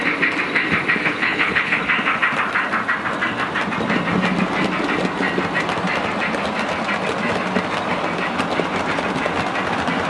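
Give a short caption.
Model trains running along the track of a model railway: a steady mechanical running sound with rapid fine clicking of wheels over the rails.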